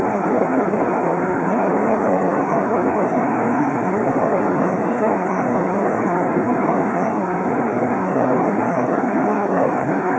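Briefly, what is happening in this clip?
Diesel railcar standing at a station with its engine idling, heard from inside the passenger cabin as a steady hum.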